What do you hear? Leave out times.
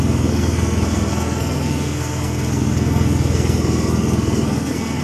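Hydraulic straw baler running.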